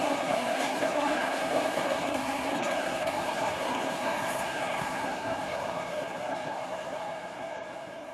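Morton 830 PCB preheater running: a steady whirring machine hum with a few steady tones from its fans, gradually fading out toward the end.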